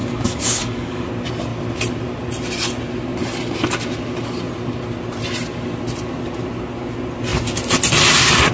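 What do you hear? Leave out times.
Sheets of wet/dry sandpaper, blue silicon carbide and tan aluminium oxide, being handled and slid over one another: a string of short papery rustles and swishes.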